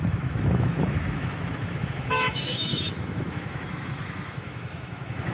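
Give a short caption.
Motorcycle engine running on the road.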